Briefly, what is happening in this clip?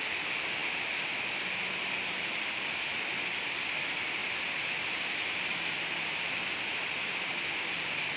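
Water pouring over a low concrete weir into a churning pool.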